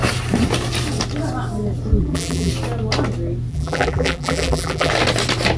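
Sheets of paper rustling and shuffling as they are handled and sorted, with small irregular crinkles and taps, right after a sharp knock at the very start.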